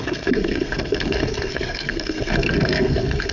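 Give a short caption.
Sea water sloshing and splashing, with many scattered small knocks and clicks and a few heavier surges.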